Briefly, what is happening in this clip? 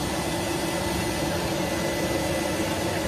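Business jet's turbine running on the ground: a steady rushing noise with a thin high whine held throughout.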